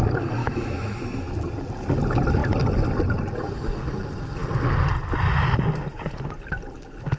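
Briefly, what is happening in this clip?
Muffled underwater sound through a GoPro.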